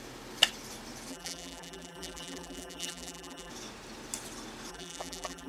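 Trading cards and rigid plastic card holders handled by hand: faint light ticks and rubbing, with one sharp plastic click about half a second in, over a steady low background hum.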